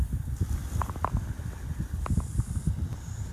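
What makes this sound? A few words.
wind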